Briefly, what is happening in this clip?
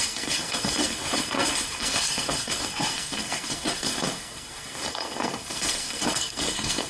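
A toddler moving about in an inflatable bounce house: scattered short bumps and rubbing sounds on the inflated vinyl.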